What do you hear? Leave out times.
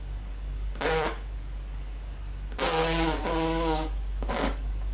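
Fake farts made by blowing raspberries against the forearm: four buzzy blasts.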